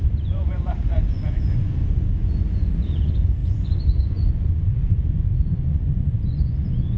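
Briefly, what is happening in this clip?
Wind buffeting the microphone, a heavy low rumble, with faint bird chirps.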